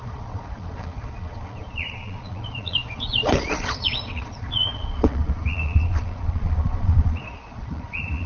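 A golf club striking a ball once with a sharp crack a little over a third of the way in, followed by a much fainter click about two seconds later. A bird chirps over and over in short repeated notes, over a low rumble that swells in the second half.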